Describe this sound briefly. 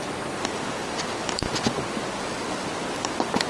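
Scattered light clicks and ticks of handling noise, from fingers shifting on a handheld iPhone, over a steady faint hiss.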